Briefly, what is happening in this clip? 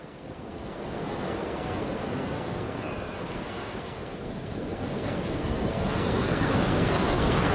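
Ocean surf.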